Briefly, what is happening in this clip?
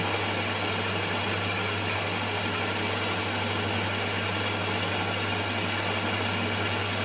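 Milling machine spindle running steadily at speed with a wiggler edge finder in it, not cutting.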